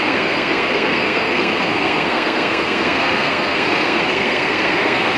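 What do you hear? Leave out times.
Steady, unbroken rush of running water, a swollen stream flowing through landslide mud and debris.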